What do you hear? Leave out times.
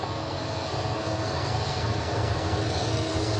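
Norfolk Southern freight train led by two GE diesel locomotives approaching.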